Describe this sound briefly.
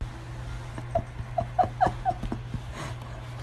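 A small dog whining in short, high squeaks that come in quick runs, mixed with bursts of human laughter.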